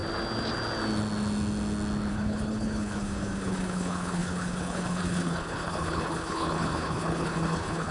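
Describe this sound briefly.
Parkzone Sport Cub RC airplane's electric motor and propeller running steadily, heard from the onboard camera with wind rushing over the microphone.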